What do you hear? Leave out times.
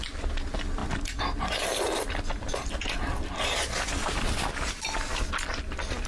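Close-miked eating of salmon slices in a spicy sauce: wet chewing and slurping with many small mouth clicks, and a couple of louder noisy slurps.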